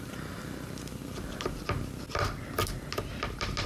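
Small, irregular clicks of a guitar pick and fingernails against a bass body's gloss finish as bits of sticker are picked and peeled off, starting about one and a half seconds in.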